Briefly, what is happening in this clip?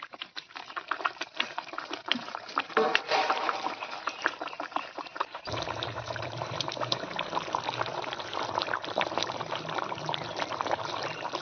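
Thin, oily curry gravy boiling and bubbling in a kadai as fried rui fish pieces are slid into it, with many small crackly pops.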